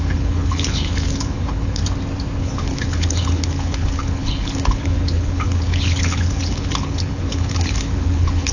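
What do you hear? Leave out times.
House sparrows splashing in a shallow bird bath: irregular small splashes and drips of water, over a steady low hum.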